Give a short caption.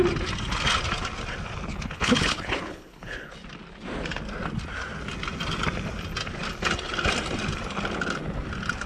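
Mountain bike descending a steep, dry, rocky trail: tyres rolling over loose dirt and rocks, with the bike rattling and knocking over bumps.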